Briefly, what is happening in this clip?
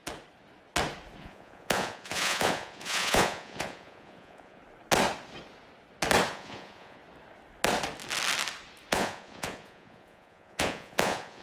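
Lesli Feel The Force 210-shot compound firework cake firing shot after shot.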